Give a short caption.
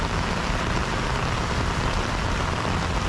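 Heavy rain pouring steadily onto a paved plaza, a dense, even hiss of rain on wet pavement and puddles.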